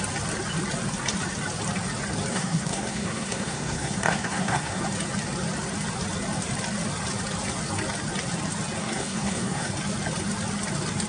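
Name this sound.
rushing noise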